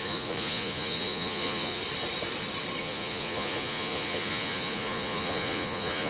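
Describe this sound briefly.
Budd-built stainless-steel passenger cars of VIA Rail's Canadian rolling past on a curve: a steady rumble and clatter of steel wheels on the rails, with high wheel squeal that comes and goes and shifts in pitch.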